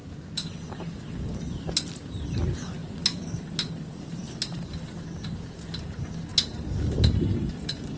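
Bicycle being ridden along a paved lane: scattered sharp clicks and light rattles from the bike at irregular intervals, over a steady low rumble of riding noise.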